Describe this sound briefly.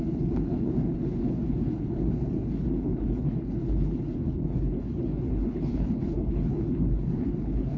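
Steady cabin noise inside a Boeing 737-800 in flight: its CFM56-7B turbofan engines and the airflow make a dense, low rumble that holds level without change.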